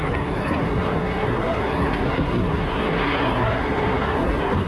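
Car engine and tyre noise in slow street traffic, heard as a steady, unbroken noise.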